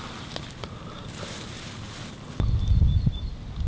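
Low leafy ground cover rustling, with a few light clicks, as hands pick wild strawberries from among the plants. About two-thirds of the way through, a low rumble comes in.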